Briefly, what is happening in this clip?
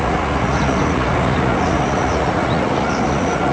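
Rural outdoor ambience: a steady background hush and low hum.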